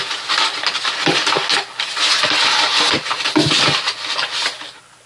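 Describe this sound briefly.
Packaging rustling and crinkling with many small sharp clicks as hands dig through a shipping box and pull out an item.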